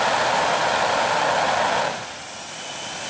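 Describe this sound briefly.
Homemade gas-turbine jet engine running with its afterburner lit, a loud rushing roar.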